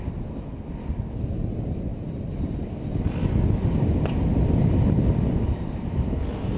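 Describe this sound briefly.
Wind rushing and buffeting over the camera microphone of a paraglider in flight, a steady low rumble with the glider flying accelerated on its speed bar.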